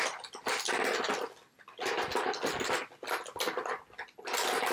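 Lipstick tubes clattering and rustling in a cardboard box as a hand rummages through them, in several bursts with short pauses.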